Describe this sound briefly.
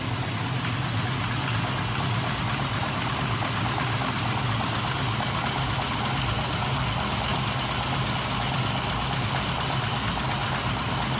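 Homemade magnet engine driven by small 12 V DC electric motors, running steadily: spinning flywheels and reciprocating arms give a constant mechanical hum with a fast, even clatter.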